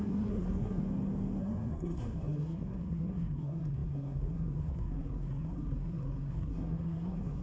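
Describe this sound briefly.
Scania OmniCity city bus's diesel engine and drivetrain heard from inside the cabin, a steady low hum.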